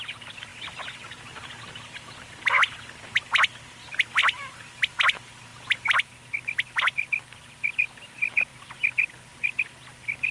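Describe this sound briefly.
Common quail calling.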